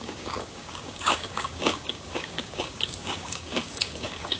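A tortilla chip being crunched and chewed, close to the microphone: a string of irregular crisp crunches.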